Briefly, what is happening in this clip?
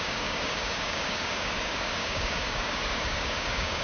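Water from a tiered rock waterfall splashing steadily into a pond, a continuous rushing hiss.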